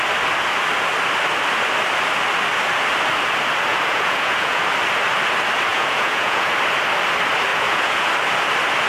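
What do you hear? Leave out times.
Steady hiss of background noise, unchanging, with no other sounds.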